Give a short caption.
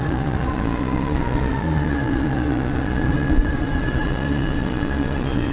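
Chennai Metro electric train pulling into the platform.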